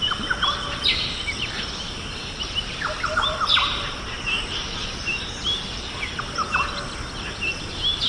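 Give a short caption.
Forest bird chorus.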